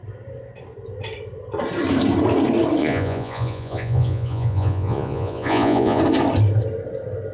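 Glacier Bay dual-flush toilet flushing: water rushes into the bowl about one and a half seconds in and swirls down, with a louder surge about five and a half seconds in before it eases off.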